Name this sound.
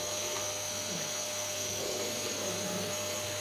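vacuum cleaner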